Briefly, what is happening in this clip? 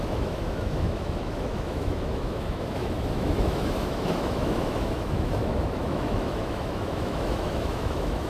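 Rough surf with waves breaking and washing, a steady rush of water noise, with wind buffeting the microphone.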